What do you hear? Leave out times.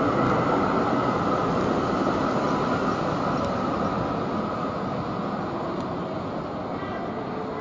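Melbourne B-class articulated electric tram running past close by on street rails.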